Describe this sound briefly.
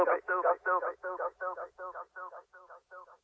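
A rapped vocal hook.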